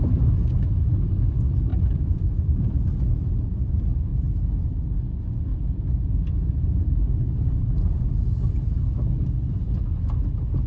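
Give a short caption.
Steady low rumble of a car driving on a wet gravel road, heard from inside the cabin: tyre and road noise with the engine underneath, and a few faint ticks scattered through.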